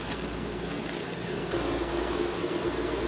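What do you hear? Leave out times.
Aluminium foil crinkling and crackling as it is folded and pressed tightly around a smoked beef brisket, the foil wrap stage of the cook.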